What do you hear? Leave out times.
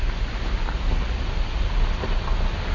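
Wind rushing past an open car window and buffeting the microphone, over the road noise of the moving car.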